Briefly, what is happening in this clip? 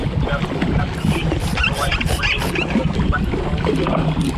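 Water lapping against a kayak hull, with clicks and rattles from a spinning reel being cranked while a hooked fish is played.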